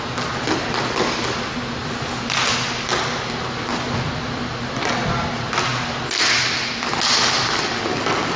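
Inline hockey sticks and puck clacking sharply against the rink floor and each other, several separate hits with echoing tails, the loudest a little past the middle around a faceoff, over a low steady hum.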